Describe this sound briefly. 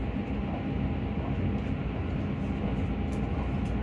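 Keisei Skyliner express train running steadily along the line: a continuous rumble of wheels on rails with a faint steady whine and a few light clicks.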